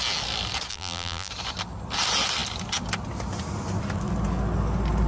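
Cordless DeWalt 20V driver running screws into a steering wheel's hub, a short burst about one and a half seconds in among small clicks of parts and the tool. A low, steady rumble grows louder through the second half.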